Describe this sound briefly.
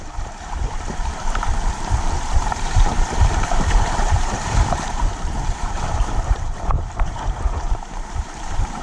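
A mountain bike rolling along a muddy, waterlogged dirt track in the rain: steady tyre hiss and splashing through mud and water, with gusty wind buffeting the action-camera microphone. It begins after a momentary dropout.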